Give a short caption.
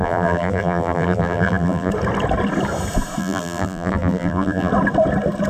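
Underwater sound picked up through a GoPro's waterproof housing: a steady muffled rush with constant crackling and a low hum.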